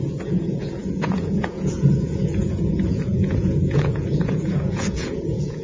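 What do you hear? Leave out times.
Glue stick rubbed over a sheet of paper, giving faint scrapes and light clicks, over a steady low background hum.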